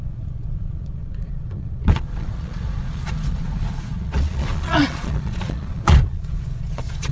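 A car door is opened with a clunk about two seconds in. There is rustling as someone climbs into the seat, then the door slams shut with a heavy thud about six seconds in, all over a steady low hum.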